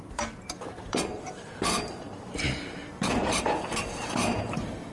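Several sharp metal clanks and knocks, some ringing briefly, as a steel wheel-kit axle tube is handled and slid into the receiver on a steel cattle chute's frame.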